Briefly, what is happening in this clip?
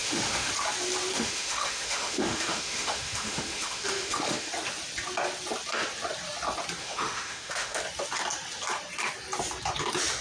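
Rottweiler chewing and crunching mutton bones: a run of irregular sharp cracks and clicks.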